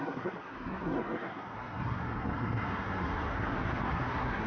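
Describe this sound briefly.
Four CFM56 turbofan engines of an Airbus A340-300 airliner climbing out overhead after takeoff.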